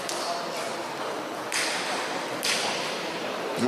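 A table tennis ball struck once by a bat, a sharp click about a quarter second in, in a large hall. About a second later comes a short rush of noise, with another click near its end, and a man's voice begins with "oh" at the very end.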